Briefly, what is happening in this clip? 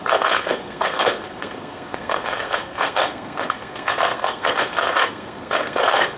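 3x3 speed cube being turned fast in a speedsolve: quick bursts of plastic clicking and clacking from the layers, broken by short pauses.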